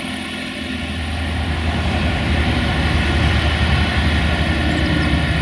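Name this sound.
vehicle engine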